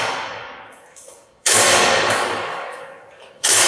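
Metal clanks from a Charpy impact testing machine's pendulum as its brake is applied to stop the swing: a sharp clank about every two seconds, each ringing out before the next.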